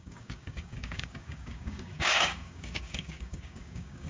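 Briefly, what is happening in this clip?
Bundle of bamboo poles clattering.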